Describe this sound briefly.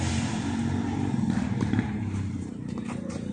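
Tennis ball struck by rackets during a rally.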